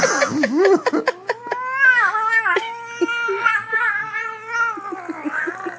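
Domestic cat yowling: a few quick rising and falling cries, then one long drawn-out wail that wavers in pitch and sags near the end.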